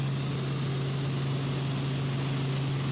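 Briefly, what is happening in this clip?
Helicopter cabin noise in steady flight: a constant low drone from the rotor and engine over a broad rushing hiss, unchanging throughout.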